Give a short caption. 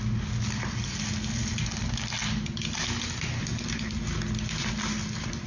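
A sponge soaked in foamy Comet cleanser lather being squeezed and scrubbed with rubber-gloved hands, giving an irregular wet crackling and squishing of the foam. A steady low hum runs underneath.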